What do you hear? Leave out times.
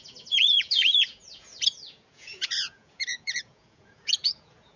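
Oriental magpie-robin singing.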